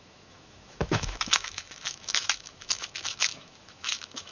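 A cat pouncing onto a blanket with a soft thump about a second in, then quick, scratchy rustling strokes as it scrabbles at the blanket after a wand toy.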